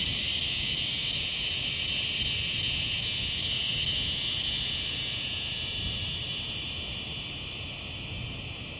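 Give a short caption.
Evening insect chorus.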